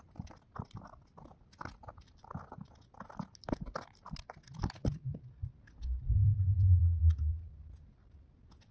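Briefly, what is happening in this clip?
Pencil scratching on paper in rapid, dense strokes while a portrait is sketched.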